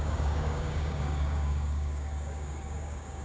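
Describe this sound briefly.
A motor vehicle passing close by.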